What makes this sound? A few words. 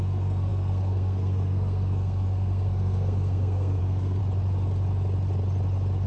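aircraft engine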